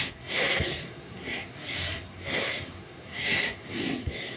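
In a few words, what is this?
noise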